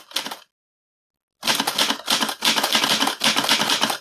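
Rapid typing, a dense run of sharp key clacks several a second, starting about one and a half seconds in after a few faint clicks at the very start.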